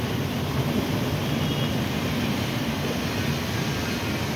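Steady rush of muddy flash-flood water pouring down a flooded street channel, with a car and a small truck wading through it, water churning around their wheels.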